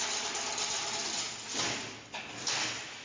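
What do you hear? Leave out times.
Fully automatic chain link fence machine running.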